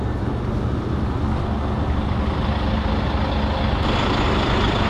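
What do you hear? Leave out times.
A semi truck's diesel engine idling steadily.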